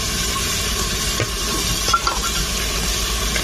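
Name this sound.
spoon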